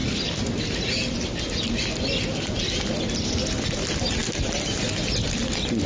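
A kitten lapping milk from a plate: soft, rapid wet clicks of the tongue, thickest in the second half.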